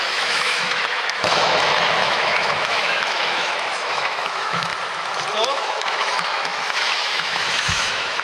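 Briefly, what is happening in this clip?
Indoor ice rink sounds: skates scraping and hissing on the ice, with sharp clacks of hockey sticks and pucks. Voices call out in the background.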